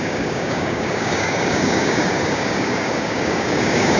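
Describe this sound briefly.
Small sea waves breaking and washing up a sandy shore.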